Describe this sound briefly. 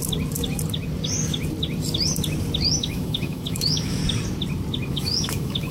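A small bird chirping over and over.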